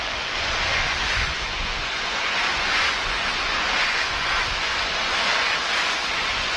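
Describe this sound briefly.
BR Standard Class 5 4-6-0 no. 73156, a two-cylinder steam locomotive, pulling away with a train. Its exhaust beats chuff over a constant hiss of steam from the open cylinder drain cocks. The beats grow more distinct as it approaches.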